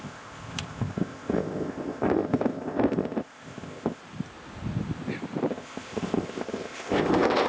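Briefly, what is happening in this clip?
Wind buffeting the microphone of a camera riding an open chairlift, in uneven gusts that swell and fade.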